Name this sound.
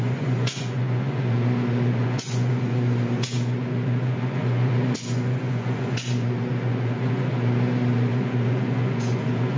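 paint sprayer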